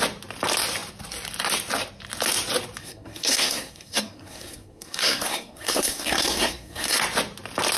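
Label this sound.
crinkling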